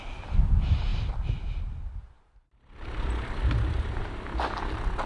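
A light aircraft's engine running at a distance, under a low rumble of wind on the microphone. The sound drops out briefly about two and a half seconds in, then the rumble carries on.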